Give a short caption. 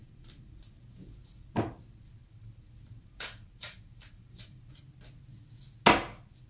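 Tarot cards being handled and shuffled: many light card clicks and taps, with a few louder knocks.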